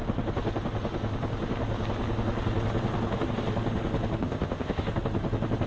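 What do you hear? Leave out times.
Firefighting helicopter flying low overhead, its rotor chop and engine drone steady and loud.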